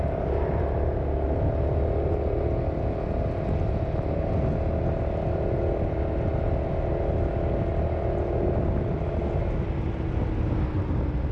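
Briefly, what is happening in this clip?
A vehicle running while under way.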